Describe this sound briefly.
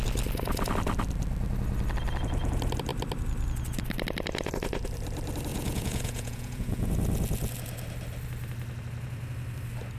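Rapid rattling and knocking from a GoPro strapped to a running dog's back, jostled with each stride, over a steady low hum.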